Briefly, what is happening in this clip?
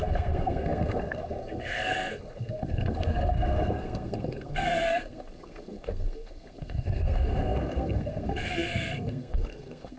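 Water sloshing and gurgling around an underwater camera as it is moved through the water.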